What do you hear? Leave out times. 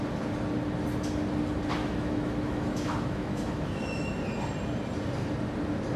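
Cabin noise of a Singapore MRT Circle Line train running through a tunnel and slowing into a station.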